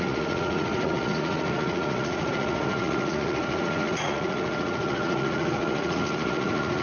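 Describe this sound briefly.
Steady drone of forge-shop machinery with a constant high whine, and a few light metallic clinks as tongs handle a red-hot steel flange forging.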